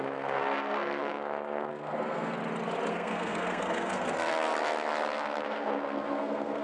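Radial engines of two Boeing Stearman wingwalking biplanes droning as they fly a display, the engine note sweeping down in pitch as they pass by, twice.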